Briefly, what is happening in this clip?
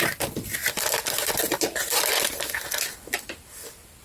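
A clear plastic bag crinkling and rustling in the hands as it is folded and fitted into a cardstock bag topper.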